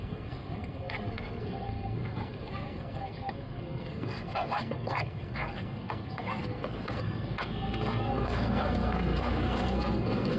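Metal spoon scraping and clinking against a steel bowl as a mashed panipuri filling is stirred and scooped, in irregular sharp taps that come thicker in the second half. A low rumble sounds underneath around the middle.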